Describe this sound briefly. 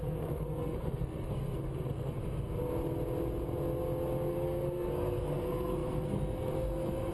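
Renault Mégane RS's turbocharged four-cylinder engine heard from inside the cabin under track driving, over tyre and road noise.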